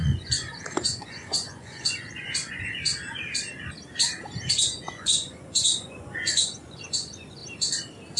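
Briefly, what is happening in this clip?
Indian palm squirrel calling.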